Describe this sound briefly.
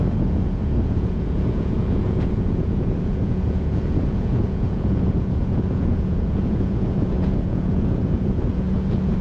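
Motorcycle running at a steady cruise, its engine drone mixed with heavy wind rush on the action camera's microphone.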